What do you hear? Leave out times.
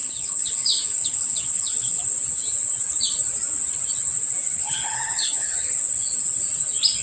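Outdoor countryside ambience: small birds chirping in short repeated notes over a steady high-pitched drone.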